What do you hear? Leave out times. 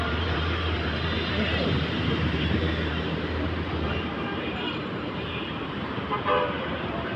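Busy road traffic.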